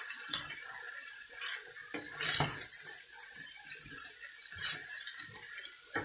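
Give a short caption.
A spatula scraping and clacking against a wok in quick, irregular strokes as shredded cabbage, carrots and green beans are stir-fried.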